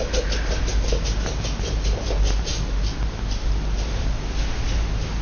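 Jack Russell puppy's claws pattering on a wooden floor as it runs, a quick run of sharp clicks about five a second that fades out about two and a half seconds in.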